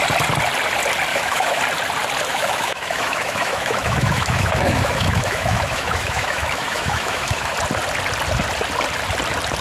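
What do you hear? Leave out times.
Water pouring and splashing into a plastic funnel and draining down into a large plastic water jug, a steady trickling and gurgling.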